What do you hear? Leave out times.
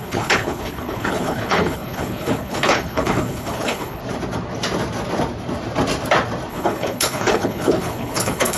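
Front-loading washing machine in its rinse cycle: the drum turning with a continuous low rumble, water sloshing and wet clothes tumbling, with frequent irregular splashes and knocks.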